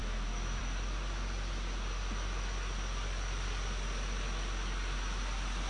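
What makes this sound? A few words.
machine hum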